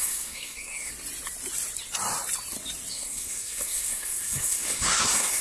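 A pig rooting with its snout in leafy weeds, rustling the plants, with two louder noisy bursts: a brief one a little over one and a half seconds in and a stronger one about four and a half seconds in.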